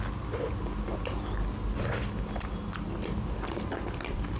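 A person biting into a slice of homemade pizza and chewing it close to the microphone, with a scattered series of small crunchy clicks.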